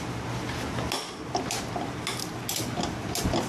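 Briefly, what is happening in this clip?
Metal hand tools clinking and tapping against bolts and brackets in a car's engine bay as a socket is worked onto a bolt. The clicks are sharp and irregular.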